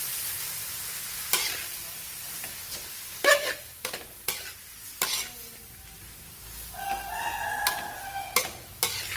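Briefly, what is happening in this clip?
Metal spatula scraping and clinking against a wok while squid and chilies are stir-fried.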